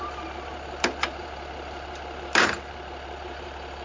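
Nurol Yörük 4x4 armoured vehicle's 6.8-litre, 350 hp engine idling with a steady low hum, the gearbox in neutral. Two light clicks come about a second in, and a louder short knock about two and a half seconds in.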